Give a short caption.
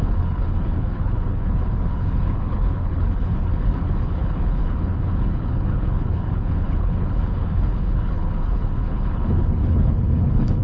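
Steady road noise of a moving car heard from the dash.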